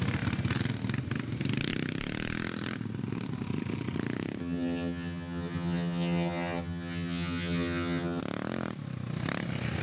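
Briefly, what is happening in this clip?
Engine of a vintage CCM four-stroke single-cylinder scrambler being ridden round a grass track, revving up and down through the turns with its note rising and falling.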